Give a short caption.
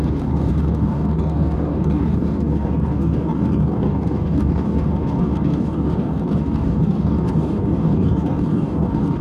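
Steady cabin drone of a jet airliner in flight, heard from a window seat: an even, low rumble of engines and airflow with a faint steady hum above it.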